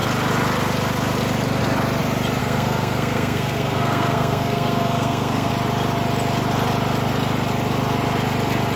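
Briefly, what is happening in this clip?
Riding lawn mower's engine running steadily while the mower is driven along.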